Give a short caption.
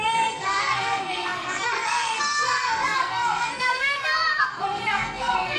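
A room full of young children's voices, many talking and calling out at once in a steady, high-pitched din.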